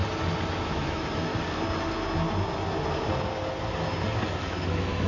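Small high-wing propeller plane's cabin noise during landing: the engine and propeller running with a steady loud drone and rushing air.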